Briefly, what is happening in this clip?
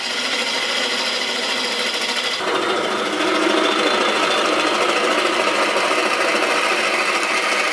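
Bowl gouge cutting into an ash bowl blank spinning on a wood lathe: a steady scraping hiss of wood being shaved away.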